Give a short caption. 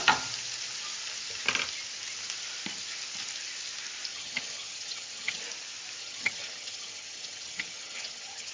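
Onion frying in oil in a pan, a steady sizzle, with a knife cutting through a tomato onto a plastic cutting board.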